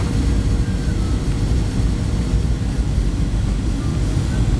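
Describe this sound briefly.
Steady cabin noise of a Boeing 737-700 on final approach, heard from a window seat beside the wing: a deep rumble of the CFM56-7B engines and airflow, with a faint steady hum tone above it.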